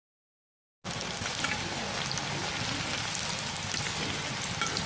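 Complete silence for about a second, then radish-flower pakoras frying in hot oil in an iron karahi: a steady sizzle with scattered pops and crackles.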